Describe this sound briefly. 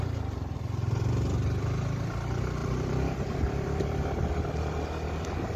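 Yamaha sport motorcycle's engine running while the bike is ridden at low speed.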